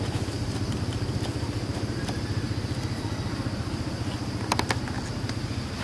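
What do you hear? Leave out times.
A motor running steadily with a low hum.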